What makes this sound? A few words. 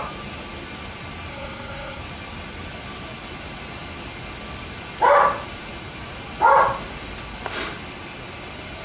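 dog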